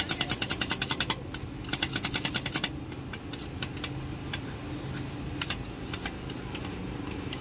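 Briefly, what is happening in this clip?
Two metal spatulas tapping, scraping and chopping on the steel cold plate of a rolled-ice-cream machine, chopping an Oreo into the freezing cream base.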